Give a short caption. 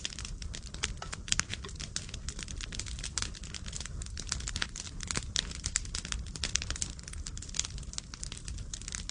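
Wood campfire crackling and popping, a dense run of sharp snaps over a steady low rumble.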